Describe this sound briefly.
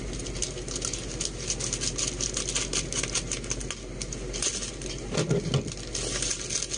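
A plastic courier parcel bag crinkling and rustling as it is cut open with scissors and handled.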